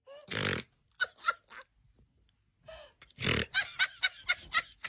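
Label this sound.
laughter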